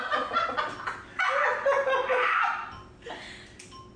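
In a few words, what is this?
laughter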